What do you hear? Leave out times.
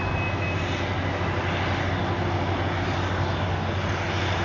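Heavy diesel construction machinery running with a steady drone.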